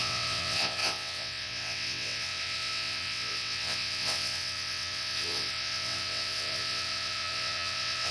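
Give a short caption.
Small electric motors of jewellery-making tools running with a steady high whine.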